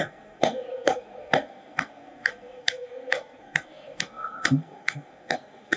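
Steady hand-clapping keeping time to a devotional bhajan, about two sharp claps a second, in a pause between sung lines, over a faint held drone.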